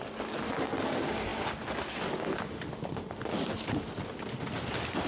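Footsteps and rustling through dense, overgrown garden vegetation, with irregular crackling and snapping of dry twigs and leaves underfoot.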